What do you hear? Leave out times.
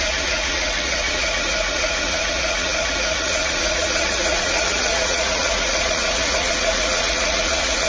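Belt grinder with a 120-grit belt running steadily: an even motor hum and belt hiss.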